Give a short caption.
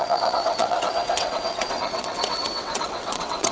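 Garden-scale Thomas the Tank Engine model locomotive running on track with its coaches.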